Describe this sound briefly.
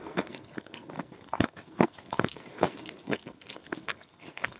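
Close-miked eating sounds: a person chewing rfissa, with irregular wet mouth clicks and smacks.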